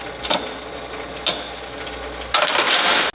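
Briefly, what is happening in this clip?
Shoe repair machine working the stacked leather heel of a boot.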